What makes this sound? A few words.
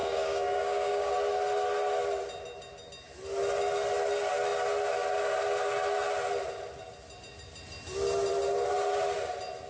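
steam whistle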